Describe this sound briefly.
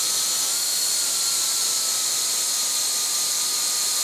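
High-speed grinder running steadily with a high whine over a strong hiss.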